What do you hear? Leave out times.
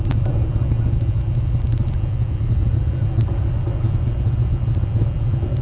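Steady low rumble with no clear pitch.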